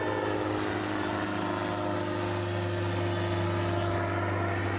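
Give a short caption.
Powered parachute trike's engine and propeller drone, growing steadily louder as the aircraft flies in low toward and over the listener.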